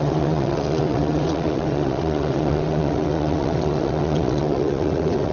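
Steady road and engine noise inside the cabin of a moving car cruising on a highway.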